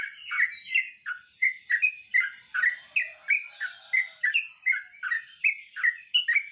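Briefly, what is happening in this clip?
Yellow-vented bulbul (trucuk) calling.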